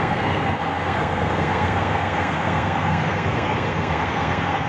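Jabodebek LRT light-rail trains running on the elevated track: a steady loud rush with an even hum, heard from inside a car while another train passes alongside.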